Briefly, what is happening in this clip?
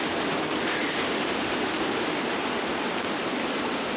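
Steady rushing noise of wind and sea waves at the shore, even and unbroken.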